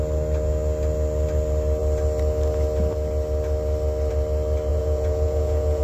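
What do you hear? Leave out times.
Electric air pump running steadily with a fast pulsing hum, inflating a slowly leaking tire. It grows slightly louder over the stretch.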